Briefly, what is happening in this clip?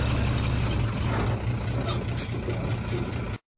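Heavy diesel engines of earthmoving machinery running with a steady low drone that swells and eases now and then.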